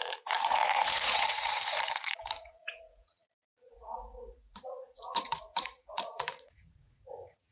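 Kerosene poured in a thin stream into a clear plastic cup: a noisy splashing for about two seconds. It is followed by scattered light clicks and taps of handling the cup and a plastic syringe.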